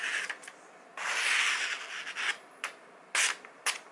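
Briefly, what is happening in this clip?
A kitchen knife with a mirror-polished edge slicing through a glossy catalogue page to test its sharpness: a long run of short hissing cuts.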